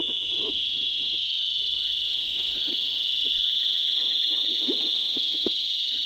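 Insects droning in one steady, high-pitched chorus, with faint scuffs and rustles underneath.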